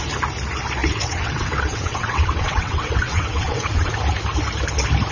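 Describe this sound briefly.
Koi pond water trickling steadily and faintly, with many small drips and splashes.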